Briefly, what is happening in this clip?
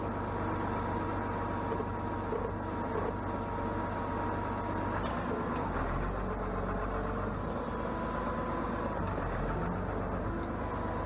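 Atlas 1602 wheeled excavator's diesel engine running, with a high whine over it that bends in pitch several times and an engine note that changes as the boom and bucket are worked.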